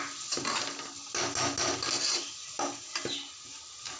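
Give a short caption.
Steel spoon stirring diced bottle gourd, onion and tomato sautéing in an aluminium pressure cooker: repeated scrapes and knocks of the spoon against the pot over a faint sizzle.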